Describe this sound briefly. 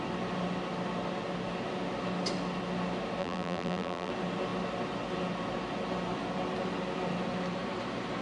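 Steady fan-like machine hum with a low steady tone, unchanging throughout.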